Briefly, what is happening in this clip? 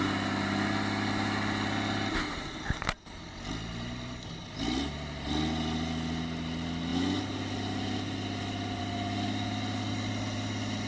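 Diesel engine of a Case IH Quadtrac tracked tractor working under load pulling a scraper, its pitch rising and falling repeatedly as it revs.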